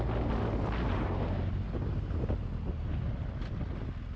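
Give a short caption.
Adventure-touring motorcycle engine running while riding on a gravel track, with wind buffeting the microphone and frequent sharp knocks of stones and bumps under the tyres.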